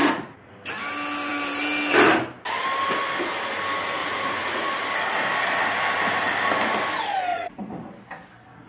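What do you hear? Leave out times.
Cordless drill/driver driving screws into a plywood board: eight short runs of the motor, each rising in pitch as it spins up.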